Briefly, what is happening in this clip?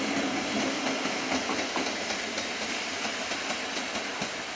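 JR Freight EF210 electric locomotive.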